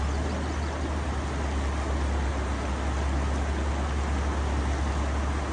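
Shallow river rushing over a rocky riffle: a steady, even rush of water with a heavy low rumble underneath.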